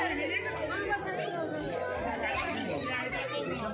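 Chatter of several people talking over one another, many voices overlapping with no single speaker standing out.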